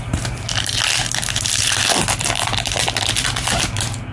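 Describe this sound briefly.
Foil booster-pack wrapper crinkling and tearing open.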